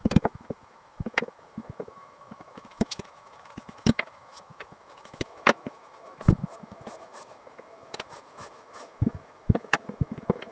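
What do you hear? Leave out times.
Long thin wooden rolling pin knocking and rolling on a wooden tabletop while sheets of baklava dough are rolled around it, in scattered, irregular knocks.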